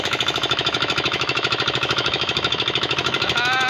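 Small fishing boat's engine running steadily under way, a rapid, even beat of firing pulses. Near the end a man's voice briefly holds a note over it.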